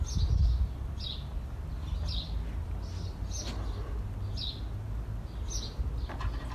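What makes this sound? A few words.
bird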